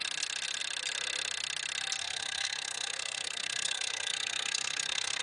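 Simplex 4263 coded fire-alarm pull station running through its code after being pulled: the code-wheel mechanism makes a steady, rapid ticking whir, with the bell silenced.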